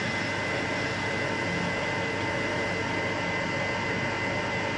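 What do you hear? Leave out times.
Metal lathe running and turning a cylinder end plate for a model traction engine, the cutting tool taking a steady cut. It is a steady mechanical noise with a high, even whine from the drive, and it comes in abruptly.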